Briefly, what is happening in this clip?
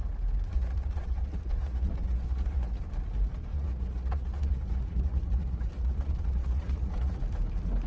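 Car driving through a flooded road in heavy rain, heard from inside the cabin: a steady low rumble of the car with the hiss of water and rain.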